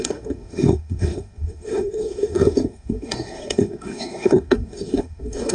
Sound effects > Objects / House appliances
TOYMisc-Samsung Galaxy Smartphone Etch A Sketch, Sketching, Knobs Turning Nicholas Judy TDC
An etch-a-sketch with someone sketching and turning knobs.